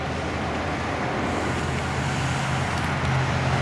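Steady outdoor road-traffic noise: a low engine hum under a broad hiss, growing slightly louder toward the end.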